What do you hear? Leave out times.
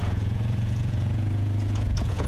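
Side-by-side UTV engine running and revving as the machine drives up onto an aluminum trailer.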